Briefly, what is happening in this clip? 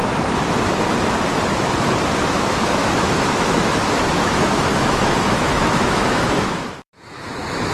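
Tanew river rushing steadily over shallow rapids and low cascades.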